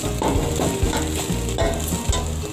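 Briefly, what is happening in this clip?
Metal spoon scraping and tapping against a metal pan in many quick, irregular clicks as it breaks scrambled egg into small pieces. Under it is a light, steady sizzle from the hot pan with the flame turned off.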